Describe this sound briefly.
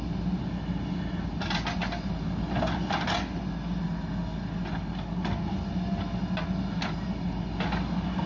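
JCB backhoe loader's diesel engine running steadily under working load as the backhoe arm and bucket move.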